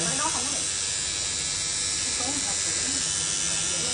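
Electric tattoo machine buzzing steadily as the artist works the needle into the skin of a client's back.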